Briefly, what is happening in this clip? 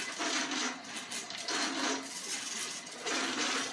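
Stepper motors of a homemade XY gantry CNC, run by Grbl, jogging through a coarse spiral of short straight moves: a buzzing whine with metallic rattle that starts and stops with each move, its pitch differing from move to move. Each move's length sets a different acceleration and top speed, so the gantry is shaken at a wide range of frequencies.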